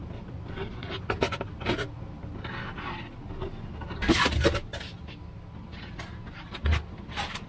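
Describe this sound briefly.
Depron foam parts being handled, rubbed and pressed together on a wooden worktable: irregular scraping and rubbing with many small clicks and knocks.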